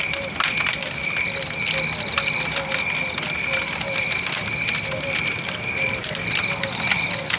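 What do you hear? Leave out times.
Campfire crackling with irregular sharp pops over a steady, evenly repeating night chorus.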